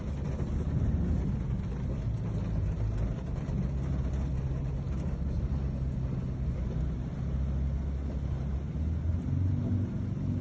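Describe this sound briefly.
Car interior while driving through floodwater: a steady low engine and cabin drone with water washing along the car's sides.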